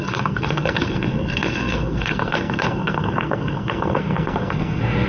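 Plastic being handled close to the microphone: irregular crinkling and light clicks.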